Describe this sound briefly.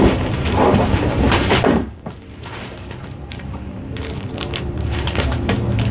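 Clear plastic wrapping crinkling and rustling as it is pulled off a cardboard shipping box.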